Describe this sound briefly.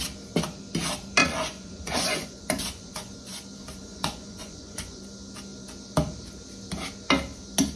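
Wooden spoon scraping and stirring granulated brown sugar in oil across the bottom of a speckled nonstick pot, in short irregular strokes. The sugar is being heated to melt it for burnt-sugar browning.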